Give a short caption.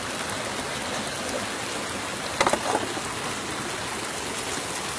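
Shallow river water running over rocks, a steady rushing. A handful of brief sharp sounds from a hand moving stones in the water break through it.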